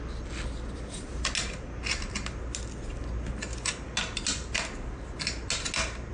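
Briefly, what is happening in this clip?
Small wrench turning a nut onto the bolt that holds a metal cam buckle to a kayak seat's frame: irregular light metal-on-metal clicks as the wrench is worked and repositioned, snugging the nut up without fully tightening it.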